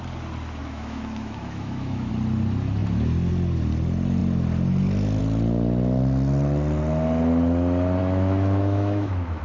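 Ford Sierra Sapphire saloon's engine pulling away, then accelerating hard, its note rising steadily for about five seconds before dropping abruptly near the end as the throttle is lifted.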